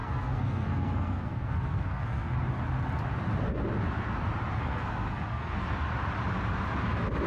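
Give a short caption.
Steady outdoor ambience: an even hiss with a low rumble underneath.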